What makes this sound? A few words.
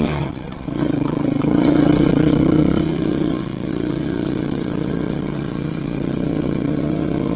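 motorcycle engine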